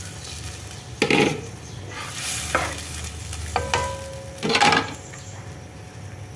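A spatula stirring liquid in a non-stick pot and scraping against it, in four separate strokes, the loudest about five seconds in, with a brief metallic ring in the middle. Soft sizzling from the pot at the start.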